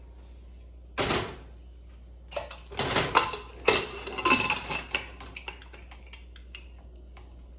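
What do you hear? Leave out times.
An aluminium pressure cooker being handled on a gas hob's steel pan supports, making metallic knocks and clatter.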